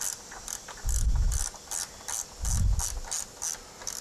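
Small ratcheting driver with a T25 Torx bit clicking in a steady run, about three clicks a second, as a screw is backed out. Two dull thumps come about one second and three seconds in.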